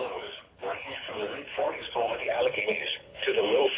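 Speech only: the NOAA Weather Radio broadcast voice reading the forecast, played through a weather radio receiver's speaker with the highs cut off.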